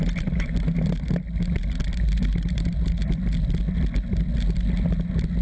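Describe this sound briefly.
Steady wind rumble on a bike-mounted action camera's microphone during a mountain-bike descent of a dry dirt trail, with the tyres running over the dirt and frequent small knocks from the bumps.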